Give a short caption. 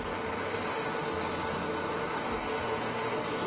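Drill press running and boring a row of holes in a wooden strip, with a dust-extraction vacuum pulling through a hose at the bit: a steady machine noise with a constant hum.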